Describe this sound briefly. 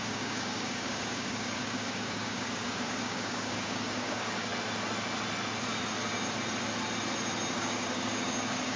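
Fire engines running steadily to pump water to the ladder and hose streams: a constant engine drone under a steady rushing noise.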